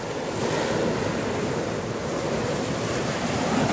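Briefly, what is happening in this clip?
Rough sea waves breaking and washing over rocks.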